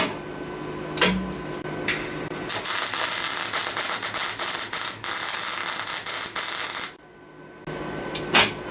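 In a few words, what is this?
welder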